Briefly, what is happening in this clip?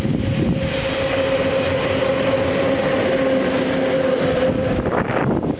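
Electric-locomotive-hauled passenger train with double-deck coaches passing close by, a loud steady rumble of wheels on rail.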